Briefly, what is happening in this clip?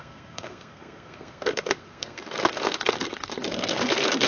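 Handling noise: scattered light clicks.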